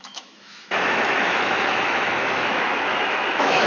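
A quiet moment with a few faint clicks, then about a second in a steady rushing, rumbling vehicle running noise starts, with a faint high whine over it.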